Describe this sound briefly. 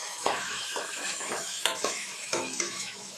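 Fried chicken pieces and onion-tomato masala sizzling in oil in a stainless steel pan while a metal spatula stirs and scrapes them, with scattered clicks of spatula on pan.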